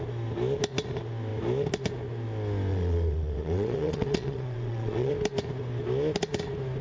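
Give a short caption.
Ford Focus RS Mk3's 2.3 EcoBoost turbocharged four-cylinder revved again and again at standstill through a Scorpion cat-back exhaust, each rev rising and falling quickly, with crackles in between.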